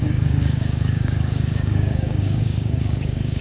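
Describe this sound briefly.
Steady high-pitched insect chorus, like crickets, over a louder low fluttering rumble, with scattered short chirps.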